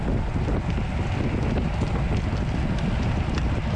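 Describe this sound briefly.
Wind buffeting a road cyclist's camera microphone while riding, a steady loud rumble with a few faint ticks through it.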